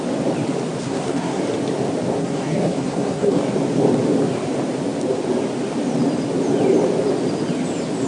Las Kabacki, Warsaw, Poland - Forest sound
Sunny late winter day. Birds are singing, jets overhead, later a dog (my) can be heard passing.